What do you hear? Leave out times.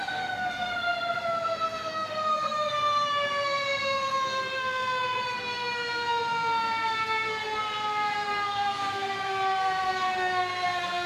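Fire apparatus engine and road noise as the ladder truck moves off.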